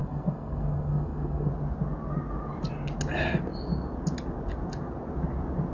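Gulps and swallows of fizzy beer drunk from a glass, with a few small clicks around the middle and a faint steady low hum underneath.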